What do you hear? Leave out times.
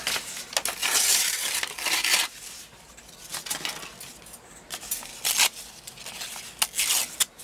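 Painted paper being torn and handled.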